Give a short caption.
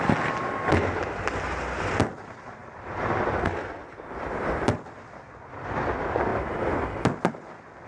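Aerial fireworks shells bursting overhead.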